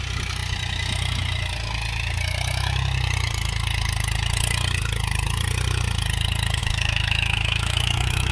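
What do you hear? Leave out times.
Mahindra Yuvo Tech Plus 415 DI tractor's diesel engine running steadily under load while pulling a tillage implement through the soil. It grows gradually louder as the tractor comes closer, with a few faint clicks in between.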